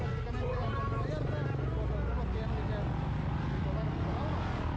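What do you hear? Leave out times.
Off-road motorcycle and side-by-side UTV engines running at idle in a group, a steady low hum, with people talking over it.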